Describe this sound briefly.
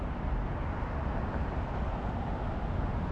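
City street traffic heard from a bicycle on the move: a steady low rumble.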